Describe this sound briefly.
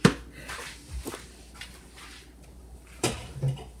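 A few scattered light knocks and clinks of kitchen handling over a low steady hum.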